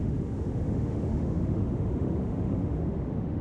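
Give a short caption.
Heavy ocean surf breaking on a beach.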